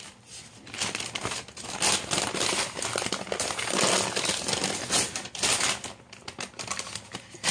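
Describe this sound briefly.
Parchment paper crinkling and rustling in irregular bursts as hands lift and fold it over a flattened meatloaf to roll it up.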